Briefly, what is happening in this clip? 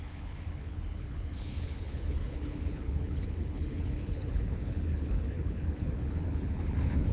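Steady low rumble of road and engine noise from a car driving slowly, heard from inside the cabin.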